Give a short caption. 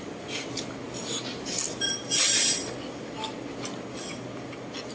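Close-up eating sounds: sharp mouth clicks and chewing as ginger-braised chicken is picked up by hand and eaten.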